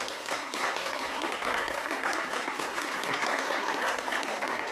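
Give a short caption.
An audience applauding: many hands clapping together in a dense, steady patter.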